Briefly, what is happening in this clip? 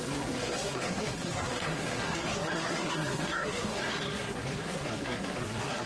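Double-deck tram trailers hauled by a steam tram locomotive rolling past on street rails: a steady noise of iron wheels running on the track.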